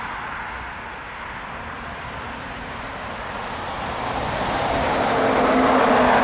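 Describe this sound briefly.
Airbus A320 jet airliner on final approach.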